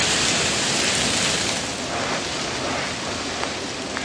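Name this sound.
rain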